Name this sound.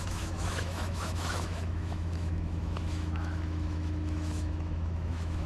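vehicle engine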